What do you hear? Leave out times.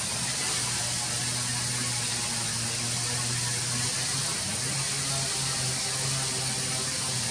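Steady outdoor hiss with a low, wavering hum underneath.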